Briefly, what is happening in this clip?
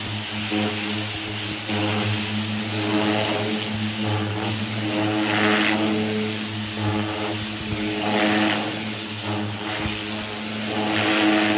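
Pressure washer running with a steady droning hum under the hiss of its high-pressure jet, which swells and eases as the jet strips paint, softened by an alkaline stripping bath, off a car's bare metal body panels.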